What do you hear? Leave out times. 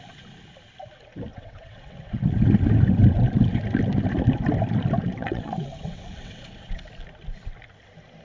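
Scuba diver breathing through a regulator underwater.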